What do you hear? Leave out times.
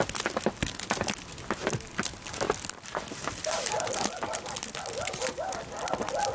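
Metal snow shovel scraping along a snow-covered sidewalk and snow crunching as it is scooped and thrown onto a snow bank, in a run of irregular scrapes, with footsteps in the snow.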